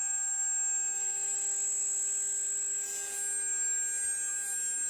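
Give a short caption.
High-speed spindle motors of a four-spindle CNC nesting router, running with a steady high whine while cutting wood panel.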